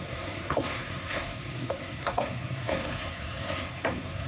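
Wooden spatula stirring rice and noodle stir-fry in a pan over a low frying sizzle, with about half a dozen irregular sharp taps and scrapes as the spatula strikes the pan.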